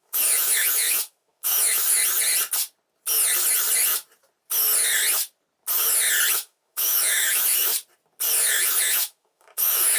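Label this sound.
cordless drill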